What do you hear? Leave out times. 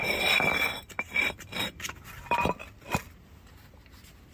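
A few knocks as paving stones are handled and set in place.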